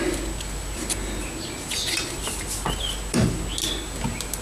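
Scattered light clicks and knocks of a small electric grass-trimmer motor's parts being handled and pressed together during reassembly, with one sharper knock a little over three seconds in.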